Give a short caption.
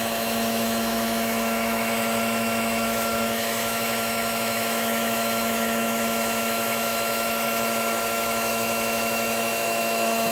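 A small electric motor running continuously with a steady whining hum over a hiss.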